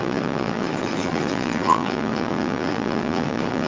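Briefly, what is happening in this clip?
A small amount of water poured from a stainless steel Kuhn Rikon Duromatic braiser pot into a glass measuring cup, faint over a steady background hiss.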